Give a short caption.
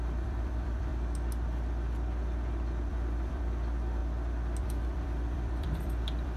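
Steady low hum of room noise with a few faint, short clicks.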